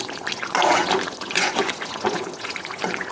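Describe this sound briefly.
A spatula stirring and scooping fish curry in a metal kadai: wet slopping of the thick gravy and scrapes against the pan, in irregular strokes.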